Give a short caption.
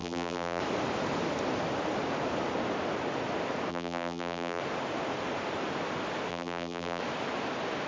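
Atlantic Ocean surf breaking and washing up the beach, a steady rush of wave noise that swells gently now and then.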